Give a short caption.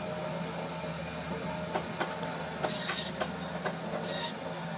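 Band saw running steadily with a low hum, slicing a rohu fish into steaks.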